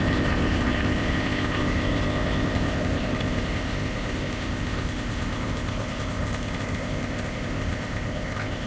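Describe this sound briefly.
Compact tractor's engine running steadily at a low idle.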